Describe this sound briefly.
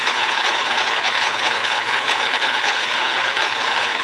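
Electric blender motor running steadily with its small grinding jar, chopping green chilies and aromatics into a coarse green paste.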